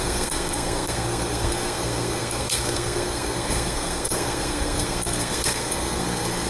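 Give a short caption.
Light clicks and handling noises of cables and connectors.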